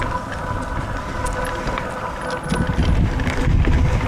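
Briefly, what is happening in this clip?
Mountain bike rolling over a dirt trail: wind on the microphone and a low rumble from the tyres.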